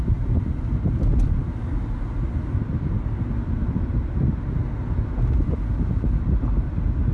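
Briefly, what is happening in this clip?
Steady low rumble of road and engine noise inside the cabin of a 2012 Nissan Sentra 2.0 driving at about 35 to 45 mph.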